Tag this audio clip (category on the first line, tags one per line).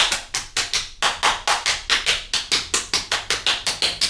Sound effects > Human sounds and actions
individual
NT5
Applause
FR-AV2
Tascam
Applauding
AV2
Solo-crowd
clap
Rode
Applaud
clapping
XY
person
solo
indoor